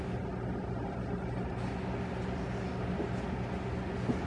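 Steady low mechanical hum with a buzzy edge, unchanging throughout, with a faint tap a little before the end.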